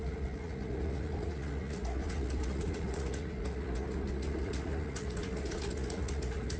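Pigeons cooing under a steady hum. From about two seconds in, quick irregular clicks come in and grow denser.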